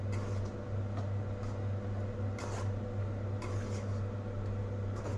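A ladle stirring cooked vermicelli kichadi in a steel kadai: soft scraping and rustling strokes about once a second, over a steady low hum.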